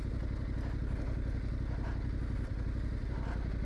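Yamaha Ténéré adventure motorcycle's engine running at low, steady revs as it is ridden slowly along a rough dirt track.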